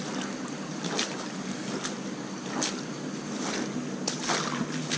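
Shallow creek water running steadily around a gravel bar, with a few footsteps crunching on wet gravel and stones.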